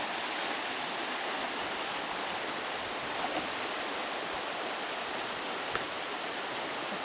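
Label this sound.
river rapids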